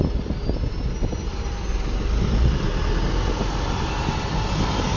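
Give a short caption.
Road traffic: a bus driving past over the level crossing.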